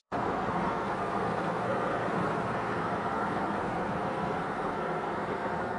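Steady road and engine noise of a car driving along, heard from inside the cabin; it starts abruptly about half a second in and fades out near the end.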